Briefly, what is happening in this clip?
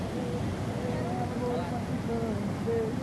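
Waterfall: water rushing steadily over rock ledges, heard up close.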